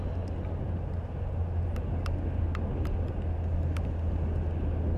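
Steady low outdoor rumble on the camera's microphone, with a few sharp ticks in the middle.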